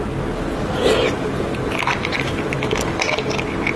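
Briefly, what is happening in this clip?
Close-miked eating of braised beef bones with marrow: biting into and chewing the meat on the bone, full of sharp clicks and wet mouth sounds, over a steady low hum.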